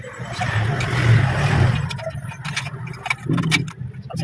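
A passing vehicle's engine and road noise swells and fades about a half to two seconds in, over a low hum. Later come several light metallic clicks and clinks from hand work on the motorcycle's rear chain adjuster.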